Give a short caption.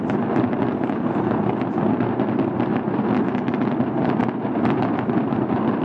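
Fireworks show fired from a skyscraper: a dense, unbroken barrage of bangs and crackling that keeps an even loudness throughout.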